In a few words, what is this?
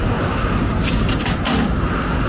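motor rumble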